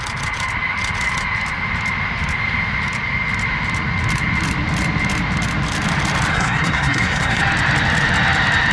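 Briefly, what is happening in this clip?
Amtrak high-speed electric trainset passing at speed: a rushing noise with a high whine that builds to a peak, drops off suddenly.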